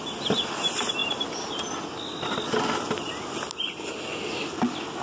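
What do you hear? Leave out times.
Honeybees buzzing around an opened beehive, with several sharp cracks and knocks as a hive tool prises off the propolis-sealed outer cover and the cover is put down.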